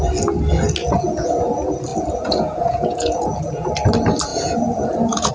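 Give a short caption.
Fingers squishing rice and chicken curry together on a plate, with soft wet clicks and chewing of mouthfuls of curry and rice.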